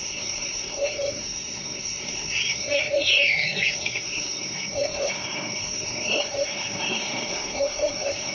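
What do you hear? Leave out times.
Wild birds chirping and trilling in scattered bursts.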